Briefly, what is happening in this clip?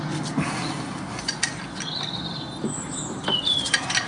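A G-clamp being screwed down on a motorcycle's front brake caliper to push the piston back: scattered small metallic clicks and scrapes as the clamp is turned.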